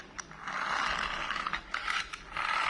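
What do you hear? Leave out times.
A hard plastic toy car being handled: many clicks and knocks of plastic parts.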